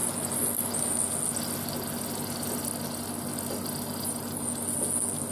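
Barbecue-sauced chicken thighs sizzling in the hot Ninja Foodi pot after broiling: a faint, steady crackle and hiss, with a low steady hum beneath.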